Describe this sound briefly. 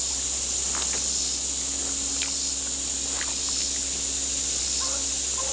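A steady high buzz of summer insects over the low engine drone of tree-trimming equipment.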